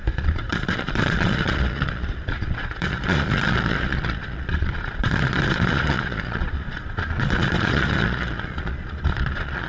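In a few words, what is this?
fireworks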